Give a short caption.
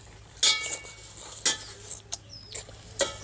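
Eating by hand at a table laid with metal plates: the plates clink and knock a dozen or so times, a few strikes ringing briefly, with mouth smacks as litchi are eaten, over a steady low rumble.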